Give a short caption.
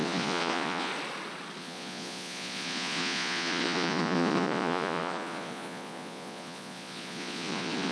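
Small sea waves breaking and washing over a shingle beach.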